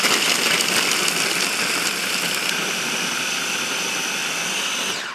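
KitchenAid mini food chopper running at speed, its blades grinding queso fresco fine. The motor starts suddenly, runs steadily for about five and a half seconds, then winds down near the end.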